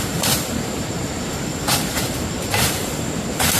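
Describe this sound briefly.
Insects droning steadily at a high pitch.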